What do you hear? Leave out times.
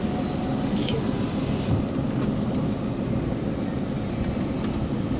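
Steady engine and road rumble heard from inside a car's cabin as it drives slowly along a rough dirt track, with a few short clicks and rattles scattered through it.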